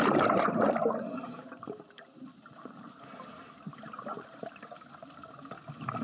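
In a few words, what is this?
scuba bubbles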